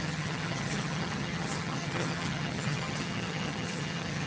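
Rotogravure printing machine running, its film web passing over the rollers: a steady mechanical din with a low hum and faint intermittent ticking.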